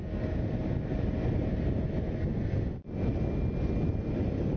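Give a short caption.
Two-stroke Yamaha Aerox scooter engines on the move. The pitch rises and falls as the throttle is opened and closed. The sound breaks off for a moment several times.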